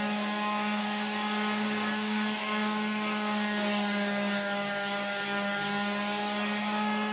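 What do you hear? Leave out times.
A 240 W electric orbital sander, its rectangular pad sanding a pine board, runs at a steady pitch.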